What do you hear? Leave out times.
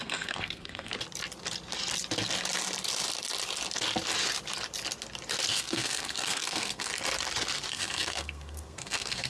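Plastic film crinkling and tearing as it is cut and pulled off the wrapped sofa legs, in irregular bursts. Later a small plastic bag of metal screws rustles, with light clinks.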